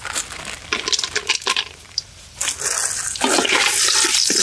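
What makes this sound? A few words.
frying oil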